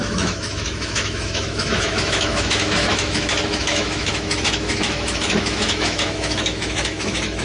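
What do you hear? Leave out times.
Belt-driven soil grinding machine running under load: a steady motor and pulley hum under a dense, continuous rattle and clatter as fed soil is crushed.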